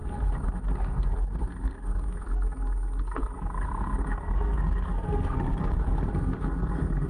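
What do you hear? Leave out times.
Mongoose Argus fat-tyre bike rolling along a gravel forest road: a steady, loud, low rumble of the tyres on the gravel, heard through the bike-mounted camera.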